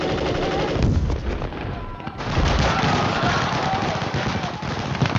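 M16 and AK-47 rifles firing rapid automatic bursts in a firefight, shot after shot with no break, loudest near the end.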